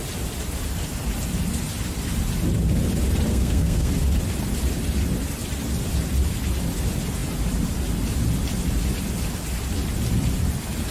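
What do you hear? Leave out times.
Heavy rain falling steadily, with rolling thunder.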